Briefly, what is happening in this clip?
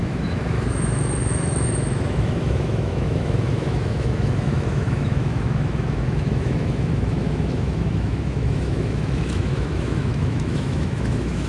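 Steady low rumbling background noise.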